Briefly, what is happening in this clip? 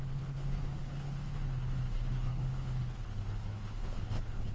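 Bus engine heard from inside the cabin.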